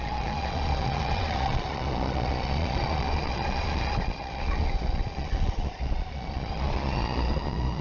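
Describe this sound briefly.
Electric go-kart motor whining steadily as the kart is driven at speed.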